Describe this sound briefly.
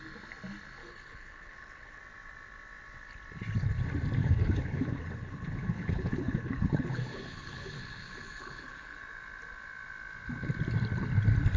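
Water rushing and rumbling against an underwater camera as it is moved along a brook bed, in three surges of low noise, over a steady high whine.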